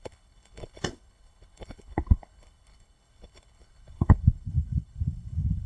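A sharp click about half a second in, then a quick pair of clicks. About three and a half seconds in comes a knock, followed by a couple of seconds of irregular low bumping and rumbling close to the microphone.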